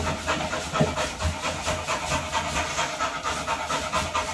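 Beagle-type dog panting steadily while being towel-dried after a bath.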